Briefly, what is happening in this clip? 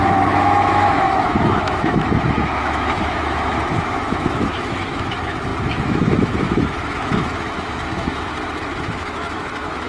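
Diesel engine of heavy earth-moving machinery running steadily, with a few louder low rumbles.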